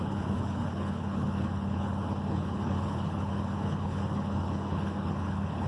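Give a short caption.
Cab interior of an old pickup truck driving on the road: the engine's steady low drone under loud road and wind noise through the open window.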